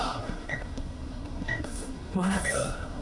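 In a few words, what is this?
patient monitor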